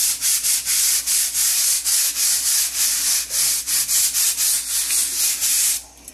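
A small hand scrubbing brush is worked rapidly back and forth over a rough plastered wall, about four strokes a second, scouring off algae and mildew. The scrubbing stops abruptly near the end.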